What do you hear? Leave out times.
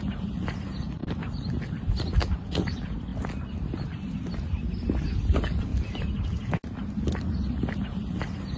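Wind rumbling on a phone microphone outdoors in falling snow, with crunching footsteps in fresh snow heard as irregular short clicks.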